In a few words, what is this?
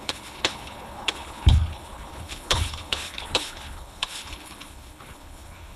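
air hiss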